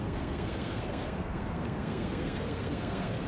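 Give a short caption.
Suzuki DR650 RSE's single-cylinder four-stroke engine running steadily at road speed, largely buried under wind buffeting the microphone.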